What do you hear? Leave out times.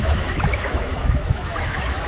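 Small bay wavelets lapping and washing over a sandy shore, several soft washes swelling and fading, with wind buffeting the microphone as a steady low rumble.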